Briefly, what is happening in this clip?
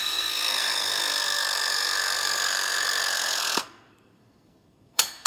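Battery-powered hydraulic press tool with a MegaPress ring running a full press on a 1-1/2 inch steel pipe fitting.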